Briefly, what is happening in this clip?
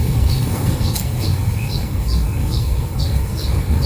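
A small bird calling.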